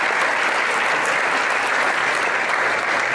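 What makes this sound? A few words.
applause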